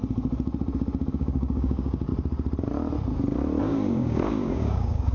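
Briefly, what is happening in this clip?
Suzuki DR-Z400SM supermoto's single-cylinder four-stroke engine running at low road speed.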